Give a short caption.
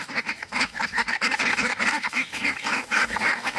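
A flock of a few dozen young ducks calling all at once, a dense chatter of quacks.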